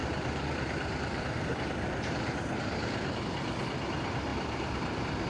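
Intercity coach's diesel engine running steadily at idle, a low even hum.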